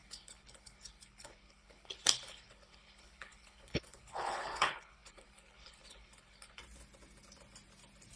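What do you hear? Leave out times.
A wooden spoon stirs sauce in an aluminium pot, with scattered sharp knocks against the pot's metal sides.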